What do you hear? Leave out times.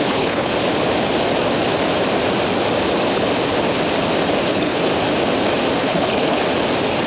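Skyranger microlight in flight, its engine and propeller running steadily as a loud, even rushing drone heard from on board.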